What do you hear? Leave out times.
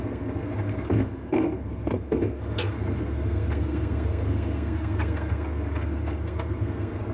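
A steady low hum in the background, with a few sharp metal clicks and taps as a small screw is worked by hand into the defrost heater's clamp on a refrigerator's aluminium evaporator coil.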